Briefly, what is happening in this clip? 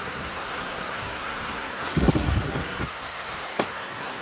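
Steady rain falling on strawberry plants and a rain jacket, an even hiss throughout. A few short low bumps hit the microphone.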